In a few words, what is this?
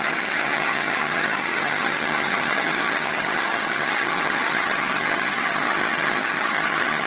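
propane torch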